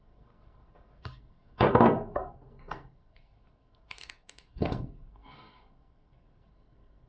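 Small hand tools snipping the trimmed ends of a fishing-line knot and being knocked down on a table: a click, a louder knock about 2 s in, then two sharp snips just after 4 s followed by another knock and a brief rustle of line.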